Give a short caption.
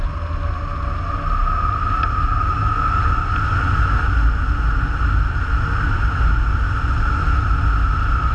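Wind rushing past a hang glider's wing-mounted camera in flight, a steady rumbling buffet on the microphone.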